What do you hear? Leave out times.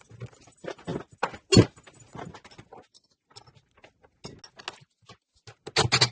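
Irregular clinks, knocks and rattles of metal parts and hand tools being handled, with a few short stretches of clatter, while pillow-block bearings and a pulley are fitted to a motor-driven shaft.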